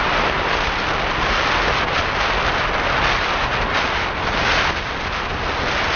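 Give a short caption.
Wind rushing over the microphone from riding on a moving motorbike, with a steady low engine hum underneath.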